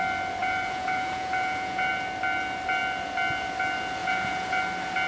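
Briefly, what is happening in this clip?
Train running on an elevated railway.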